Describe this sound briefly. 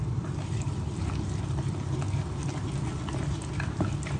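Wire balloon whisk beating flour and water into a fritter batter in a bowl.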